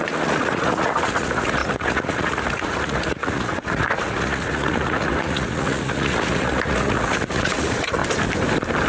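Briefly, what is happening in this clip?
Mountain bike descending a rocky singletrack at speed: steady wind rushing on the microphone over tyres crunching across loose stones, with frequent knocks and rattles from the bike.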